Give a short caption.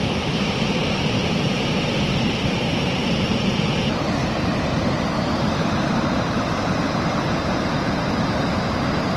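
Steady rush of a mountain stream running over rocks in a gorge, a continuous even roar of water.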